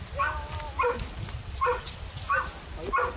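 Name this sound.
dog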